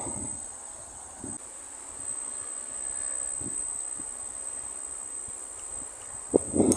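Insects chirring in one steady high-pitched tone, with faint handling noises low down and a few sharp knocks near the end.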